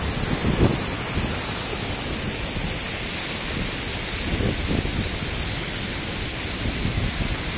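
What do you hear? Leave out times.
Floodwater of the overflowing Tapi river rushing and churning over a weir in a steady wash of water noise, with wind buffeting the microphone in low gusts.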